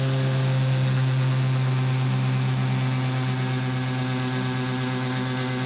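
Makita 18V cordless drill on its hammer-drill setting, boring a masonry bit into a cinder block. It runs loud and steady, the chuck hammering as it turns, then stops near the end.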